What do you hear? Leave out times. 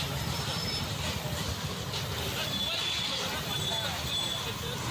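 Voices of people talking in the background over a steady low outdoor rumble.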